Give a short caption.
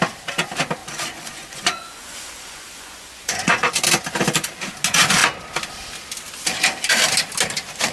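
Flexible corrugated aluminium flue pipe being handled and bent.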